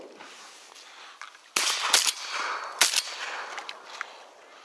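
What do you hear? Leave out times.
Three shotgun shots in quick succession.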